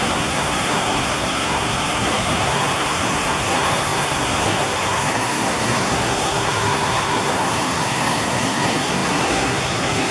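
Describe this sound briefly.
Woodland brook rushing in whitewater cascades over rock ledges into pools: a steady, loud rush of falling water.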